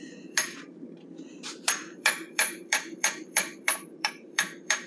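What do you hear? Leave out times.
Hand hammer striking a hand-held top tool on red-hot steel set in the anvil.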